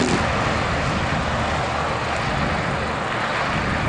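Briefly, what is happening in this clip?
Road-treatment dump truck's engine running over a steady hiss.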